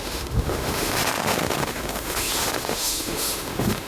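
A hooked fish splashing and thrashing at the water's surface as it is drawn into a landing net, with the loudest splash just over a second in, followed by water dripping and the net being handled.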